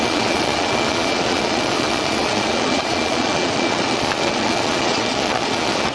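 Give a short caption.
FidiaGraf NAVONA shopper bag making machine running.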